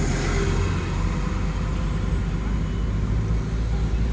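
Car driving on city streets: a steady low engine and road rumble, with traffic noise around it.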